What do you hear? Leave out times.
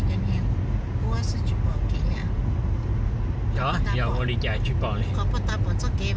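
Steady low road and engine rumble heard from inside the cabin of a moving car, with people talking at intervals over it.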